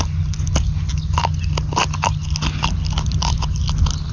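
Irregular crackling clicks and crunches from gloved hands handling a hooked fish and working the lure out of its mouth, the two loudest about two seconds in, over a steady low hum.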